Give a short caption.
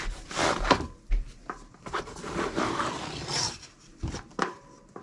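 Bicycle tyre and inner tube being pulled off the rim by hand: irregular knocks and thuds of the wheel being handled, with rubbing scuffs of rubber against the rim.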